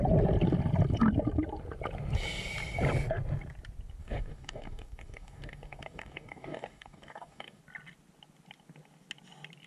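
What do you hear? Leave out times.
Underwater sound, muffled through a camera housing: a scuba diver's breathing.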